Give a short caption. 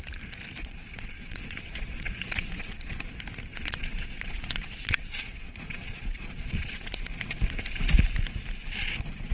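Mountain bike riding down a rough, stony trail, heard through a rider-mounted camera: a continuous rattle of tyres and frame over the surface, with many sharp clicks and knocks from bumps and low thumps of wind on the microphone.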